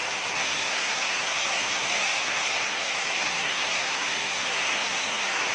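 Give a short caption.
Heavy rain pouring down in a steady, even rush.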